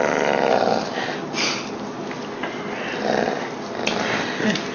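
Weimaraner growling while tugging on a cloth toy held in its teeth, loudest in the first second and then quieter.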